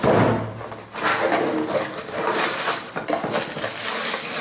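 Cardboard product box being opened by hand: a sharp rip near the start as the taped lid flap is pulled open, then cardboard and plastic wrapping rustling and scraping as the contents are slid out.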